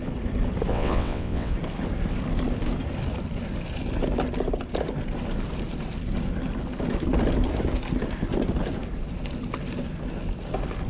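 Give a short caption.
Santa Cruz Chameleon hardtail mountain bike rolling along a sandy, leaf-covered dirt trail, its tyres crunching and the bike rattling and knocking over bumps. Wind buffets the microphone with a steady low rumble.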